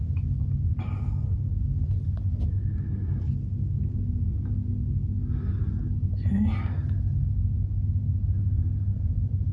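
Soft breaths and whispery rustles every second or two from the person filming, over a faint steady low hum in a boat's engine compartment.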